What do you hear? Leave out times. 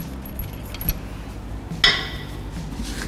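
Light metallic clinking.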